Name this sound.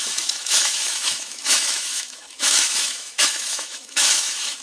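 footsteps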